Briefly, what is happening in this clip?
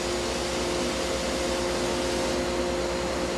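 Table saw and its dust collection running steadily, a continuous machine hum and rush of air.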